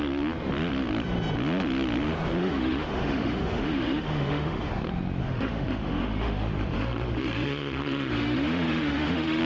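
Suzuki RM-Z450 four-stroke single-cylinder motocross engine heard from the rider's helmet, revving up and down with the throttle, its pitch rising and falling about every second. Wind rush on the helmet runs under it.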